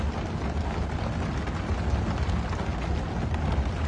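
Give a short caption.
Steady rushing noise of water spray and the sea against the boat, with a boat engine running underneath.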